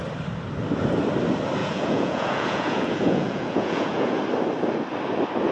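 Boeing 777-300ER's GE90 jet engines rushing steadily as the airliner rolls out along the runway just after touchdown, the noise swelling about half a second in.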